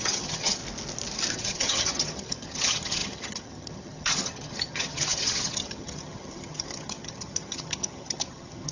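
Plastic model kit parts trees, chrome-plated and clear, being handled and shifted: irregular clicks, taps and crinkling rustle of stiff plastic, with the sharpest click about halfway.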